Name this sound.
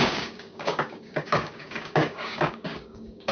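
plastic bag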